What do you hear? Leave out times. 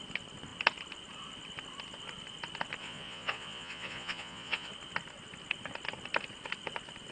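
Wood campfire crackling: irregular sharp pops and snaps from the burning logs, some coming in quick clusters, over a low steady hiss.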